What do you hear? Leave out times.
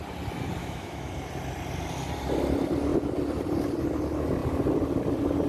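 Motorcycle engine running under way, heard from the rider's seat with wind buffeting the microphone.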